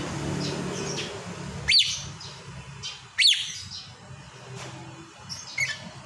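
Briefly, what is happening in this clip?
Caged lovebird chattering.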